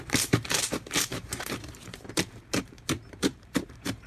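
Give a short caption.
Slime being pressed and kneaded by hand, giving dense, rapid clicking and popping as trapped air bursts.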